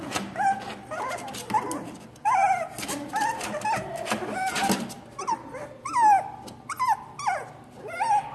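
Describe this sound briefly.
Three-week-old Pomsky puppies whimpering and yipping: many short, high calls, most of them sliding down in pitch, coming one after another with scattered light clicks between them.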